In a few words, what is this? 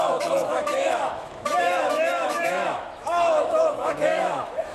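crowd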